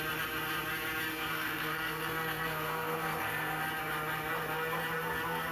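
Pneumatic air body saw with a small reciprocating sawzall-type blade cutting through a new sheet-steel rocker panel: loud and steady, with a strong pitched hum over the rasp of the blade.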